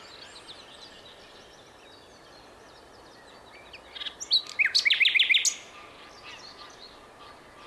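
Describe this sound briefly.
Songbirds chirping outdoors over faint background noise.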